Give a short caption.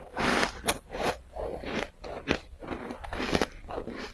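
A person biting and chewing refrozen white ice.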